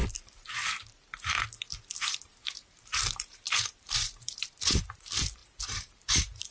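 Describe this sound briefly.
A knife cutting up a sea bass for sashimi: a run of irregular crisp crunches and knocks as the blade goes through the fish and strikes the board.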